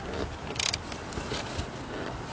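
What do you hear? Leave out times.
Ratchet with a 27 mm socket clicking in short, irregularly spaced bursts, a dozen or so strokes, as it is worked back and forth to loosen the oil filter housing cap.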